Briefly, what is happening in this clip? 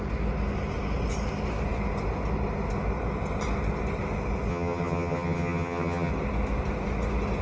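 Two EMD GP38-2 diesel locomotives' two-stroke 16-cylinder engines running steadily with a low, even hum.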